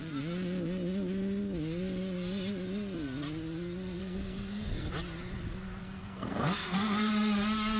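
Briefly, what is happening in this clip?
Youth dirt bike engines revving hard and easing off in turn.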